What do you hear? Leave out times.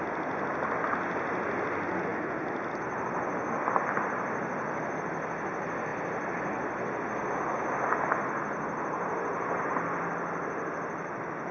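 Steady distant engine noise from the river and its banks, an even rumbling hiss, with a few short clicks scattered through it.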